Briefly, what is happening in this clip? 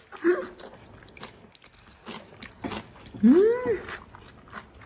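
Close-up chewing of a mouthful of pork belly wrapped in napa cabbage, with crisp crunching clicks all through.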